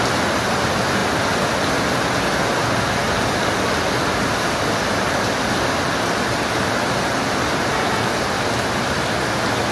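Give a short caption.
Heavy rain falling: a steady, dense hiss with no breaks or changes.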